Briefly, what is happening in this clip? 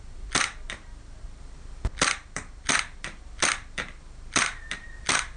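Tokyo Marui Glock G26 Advance gas blowback airsoft pistol firing about eleven single shots at a steady, unhurried pace, with a short pause after the first four.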